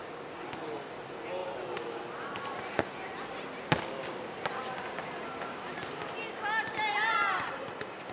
대한민국 서울특별시 서초동 서울교육대학교 - SNUE playground, kids playing soccer
SNUE playground, kids playing soccer, nice reflection
서울교육대학교, 아이들 축구
서초구, 서울, 대한민국, 4 September 2019, ~15:00